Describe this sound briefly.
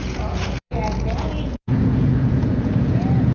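Supermarket background noise in several short clips spliced together with abrupt cuts.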